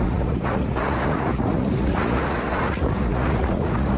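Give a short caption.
Wind rushing over a bike-mounted camera's microphone, with the rumble and rattle of a downhill mountain bike running fast over a dirt trail.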